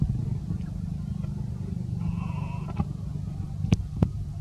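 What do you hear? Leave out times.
A steady low rumble.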